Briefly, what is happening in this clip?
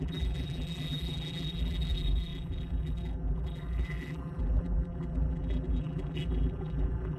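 City road traffic heard from the back of a moving motorbike: a low engine and road rumble, with vehicle horns tooting several times.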